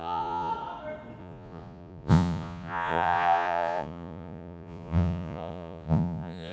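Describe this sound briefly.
Volleyball being struck by hands and forearms in play.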